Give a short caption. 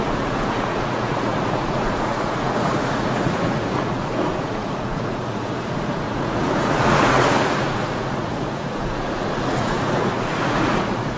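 Small ocean waves lapping on a sandy beach and breaking over low black lava rocks just offshore.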